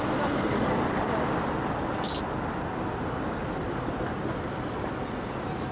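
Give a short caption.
City street ambience.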